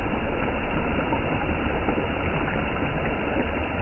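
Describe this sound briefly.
Steady shoreline noise of small waves lapping on a pebble shore, with wind on the microphone.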